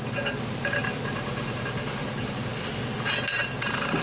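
Metal drawer pulls clinking against a marble slab: a quick cluster of sharp clicks about three and a half seconds in, over a steady low hum.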